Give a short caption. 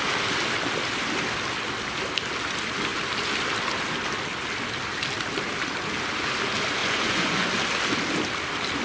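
Small sea waves washing and lapping over shoreline rocks: a steady rushing wash that swells and eases slightly.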